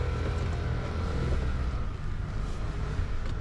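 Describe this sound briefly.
Steady low rumble of engine and tyre noise heard from inside a moving car's cabin, with a few faint ticks and knocks.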